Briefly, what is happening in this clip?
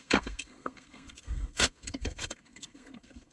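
Hand tools working on a rusty sheet-metal battery-charger case: a screwdriver turning out screws while pliers hold the nuts, giving irregular metallic clicks, taps and short scrapes, with small screws and parts clinking.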